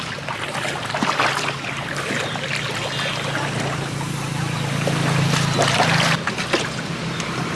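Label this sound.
boat engine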